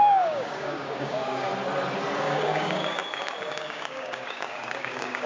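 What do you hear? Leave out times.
Banger-racing cars running on the track, with engines revving and tyres squealing, mixed with the voices of spectators close to the microphone.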